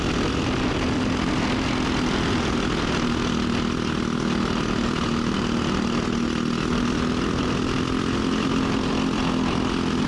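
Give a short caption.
Briggs & Stratton racing kart engine running steadily under load: a constant loud drone whose pitch drifts only slightly, with no lifts or pauses.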